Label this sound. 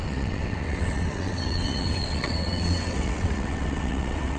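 electric train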